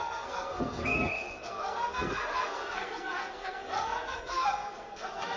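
Voices shouting and calling across a large, echoing sports hall, with a short, steady referee's whistle blast about half a second in and a couple of dull thuds.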